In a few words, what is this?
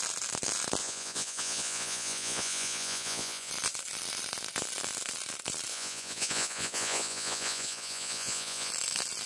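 welder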